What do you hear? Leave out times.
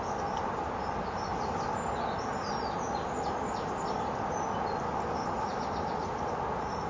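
Outdoor ambience: a steady background noise, with many faint, short high chirps and twitters from small birds scattered throughout.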